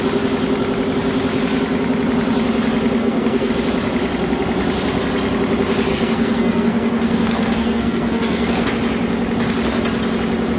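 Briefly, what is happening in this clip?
Corrugated box making machinery running.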